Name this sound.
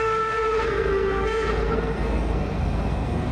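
steam whistle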